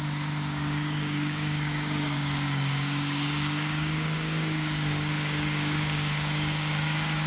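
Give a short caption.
A modified pulling tractor's turbocharged diesel engine runs flat out under full load, dragging a weight-transfer sled.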